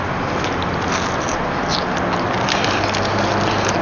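A person biting into a kebab in flatbread and chewing, faint, over a steady low background hum, with a faint click near the end.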